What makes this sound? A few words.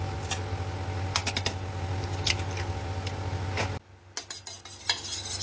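egg beating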